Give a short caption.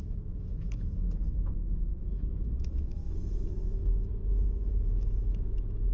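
Car driving, heard from inside the cabin: a steady low rumble of road, tyre and engine noise with a faint hum that drifts slightly in pitch.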